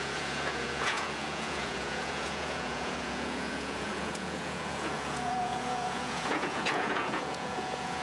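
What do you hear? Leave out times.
Hitachi EX120 hydraulic excavator's diesel engine running steadily under load while it digs mud, with short whines from the hydraulics as the boom and bucket move. Occasional knocks from the bucket and linkage.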